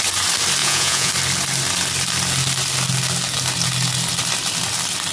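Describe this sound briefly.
Soy-based sauce sizzling and bubbling in a hot grill pan around frying boneless chicken thighs, the sizzle slowly dying down.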